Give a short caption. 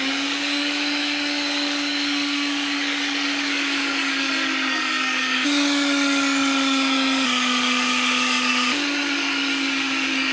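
Vevor magnetic drill press drilling holes in thick steel plate: the motor spins up into a steady whine that shifts in pitch a few times as the bit cuts.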